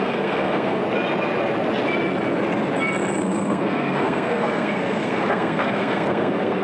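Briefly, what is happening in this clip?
Trolley cars running on street rails, their wheels clattering steadily over the track amid street noise.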